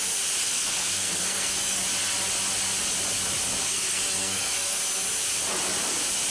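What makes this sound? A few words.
RC helicopter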